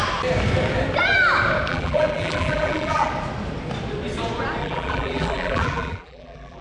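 Soccer balls being kicked and bouncing on a hardwood gym floor, the thuds echoing around a large hall, with young children shouting and squealing over them. Much quieter near the end.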